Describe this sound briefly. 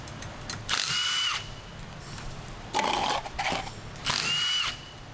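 Power drill running bolts out of a torque converter housing in short trigger bursts, four in a row, each a whirring whine that winds down as the trigger is released.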